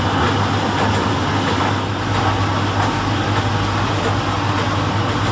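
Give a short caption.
Miele Professional PT 7186 XL commercial tumble dryer running mid-cycle: its drum turns the load of rags over, and the heating blower fan gives a steady rushing hiss over a constant low motor hum.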